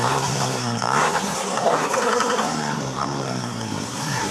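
Enduro dirt bike engine revving up and down over and over, its pitch rising and falling as the bike is worked up a steep dirt climb.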